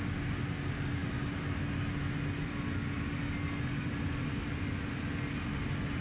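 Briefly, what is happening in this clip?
Steady cabin noise inside a parked Airbus A350-900: rushing ventilation air with a low, even hum from the aircraft's air-conditioning supply.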